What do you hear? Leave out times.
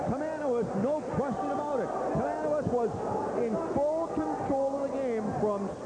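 Many voices talking and calling out at once, overlapping with no single clear speaker: players and spectators in a school gymnasium at the final handshake line.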